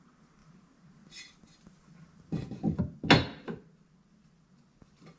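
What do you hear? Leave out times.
Mosaic tile sheets being handled and pressed onto the wall: a few short bursts of ceramic clatter and rubbing.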